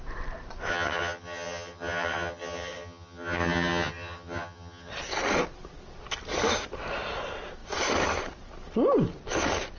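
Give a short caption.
A person slurping spicy instant ramyeon noodles off chopsticks.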